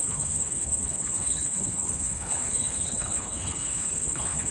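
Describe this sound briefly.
Crickets trilling steadily in a high-pitched band, with short distant shouts from players and a few sharp ball kicks.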